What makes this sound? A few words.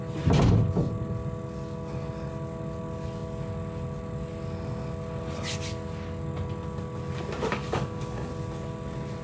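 thump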